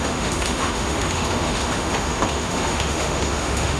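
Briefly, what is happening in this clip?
Steady rain falling on rainforest leaves, a constant hiss with scattered small drop ticks.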